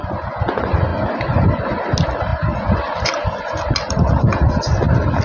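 Slate pencil being bitten and chewed close to the microphone: a dense, irregular run of gritty crunches and small clicks.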